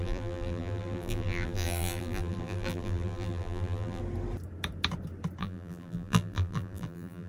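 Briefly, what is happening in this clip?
A wooden spatula stirs and scrapes fried rice in a nonstick frying pan over a steady hum.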